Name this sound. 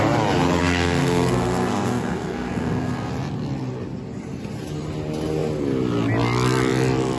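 motorcycle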